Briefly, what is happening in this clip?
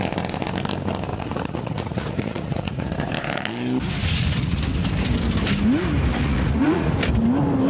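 Rally cars at full speed on loose-surface stages, in several short passes. Engines rev hard and drop through gear changes, over the hiss of tyres and thrown gravel.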